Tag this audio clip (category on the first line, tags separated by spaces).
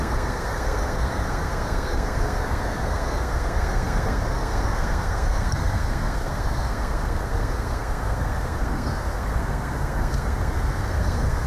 Soundscapes > Nature
alice-holt-forest meadow natural-soundscape phenological-recording raspberry-pi